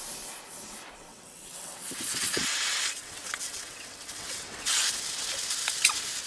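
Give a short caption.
Gas torch flame hissing steadily as it heats a 3/8-inch iron rod.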